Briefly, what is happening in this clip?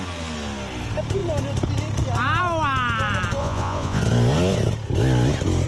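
Enduro dirt bike engine revved over and over, its pitch rising and falling, as the bike is ridden over a fallen log.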